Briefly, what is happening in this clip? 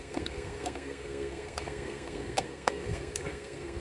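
Small precision screwdriver tightening a screw into a plastic light housing: scattered, irregular small clicks and ticks of the bit and plastic, over a faint steady hum.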